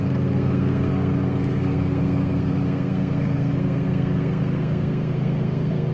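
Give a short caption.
Engine of a Toro 22-inch all-wheel-drive Recycler push mower running steadily while mowing grass.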